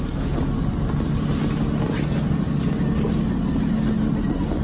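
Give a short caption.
Diesel passenger train running, heard from inside the carriage.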